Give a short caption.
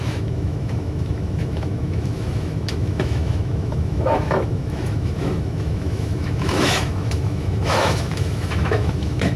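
An opened LCD monitor being handled on a workbench: a few sharp clicks and knocks from its metal chassis and plastic frame, and several brief scraping, sliding sounds as it is turned over and stood upright, over a steady low hum.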